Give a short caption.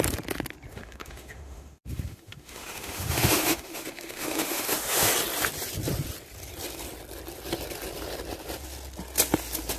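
Thin plastic bag rustling and crinkling in irregular bursts as it is handled and opened.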